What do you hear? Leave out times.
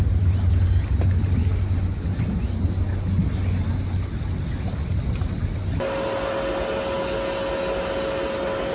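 Insects chirring steadily over a low rumble.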